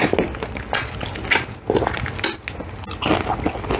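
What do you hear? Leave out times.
A person eating crispy spicy fried chicken close to the microphone: wet chewing.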